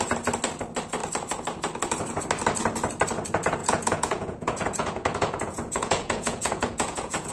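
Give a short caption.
Metal spatulas chopping rolled-ice-cream mix on a frozen steel cold plate.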